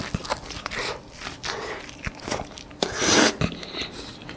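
Close-up mouth sounds of biting into and chewing a thick French toast topped with mascarpone cheese and fruit: wet chewing with small clicks and crunches. There is one louder stretch about three seconds in.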